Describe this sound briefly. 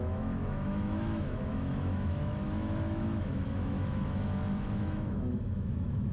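Ford GT's twin-turbo V6 heard from inside the cabin at full track pace, its pitch climbing under hard acceleration and dropping back several times through the gears.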